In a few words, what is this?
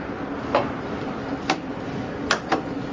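knocks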